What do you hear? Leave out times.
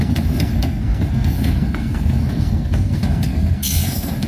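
A freight train led by several diesel-electric locomotives (EMD SD70ACe, EMD SD70M, GE ES40DC, GE C44-9W) approaches and passes.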